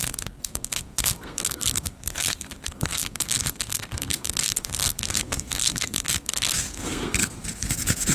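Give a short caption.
Fingertips and long acrylic nails picking and parting through hair right at a microphone, a dense run of small crackling clicks.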